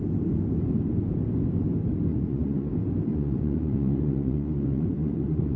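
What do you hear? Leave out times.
Jet airliner cabin noise in the climb after takeoff: a steady low roar of the engines and airflow, heard from a window seat.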